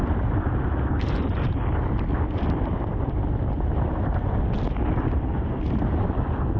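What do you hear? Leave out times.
Strong wind buffeting the microphone of a camera mounted on a planing windsurf board: a loud, steady rumble, with the board slapping through the chop and spray hissing against it several times.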